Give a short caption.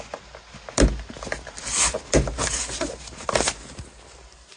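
Scattered plastic knocks, clicks and rubbing as an original Audi S3 8L sun visor is handled and pushed into its mount at the headliner.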